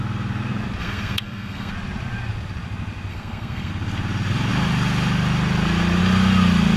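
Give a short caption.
ATV engine pulling along a dirt trail.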